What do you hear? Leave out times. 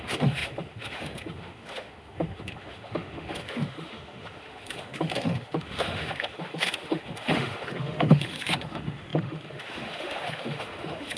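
Choppy sea water slapping and splashing against the hull of a small wooden boat, with irregular knocks and wind buffeting the microphone.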